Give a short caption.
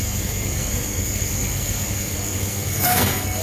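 Lift car arriving at the landing.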